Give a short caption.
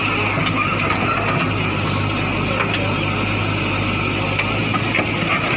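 JCB backhoe loader's diesel engine running steadily under load as its bucket and arm smash into an SUV's body, with a few scattered clanks of metal.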